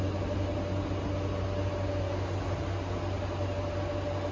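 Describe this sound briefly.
A steady low mechanical hum with a faint higher whine held over it, like an air-handling or fan system running.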